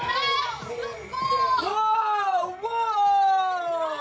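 Several young people's voices shouting and yelling, with long drawn-out cries whose pitch bends and falls; the longest starts about three seconds in and slides down.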